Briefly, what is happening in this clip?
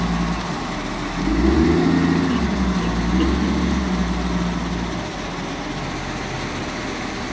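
Wheel loader's diesel engine running.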